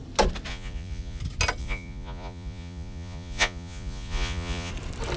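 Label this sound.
brake line clips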